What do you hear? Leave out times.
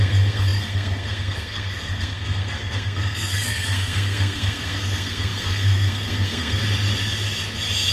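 Freight train of hopper cars rolling past: a steady low rumble with high-pitched wheel squeals that come and go.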